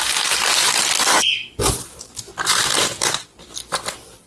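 Shredded crinkle-paper packing fill and a plastic zip-top bag crackling and rustling as handfuls of the fill are stuffed into the bag. There are two spells of crackling with a dull thump between them, and it goes quiet near the end.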